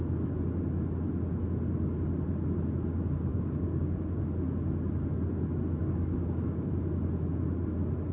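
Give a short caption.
Steady cabin drone of a Boeing 737-900ER in flight, heard from a main-cabin seat: the CFM56-7B engines and airflow make a constant low rumble with a strong low hum, unchanging throughout.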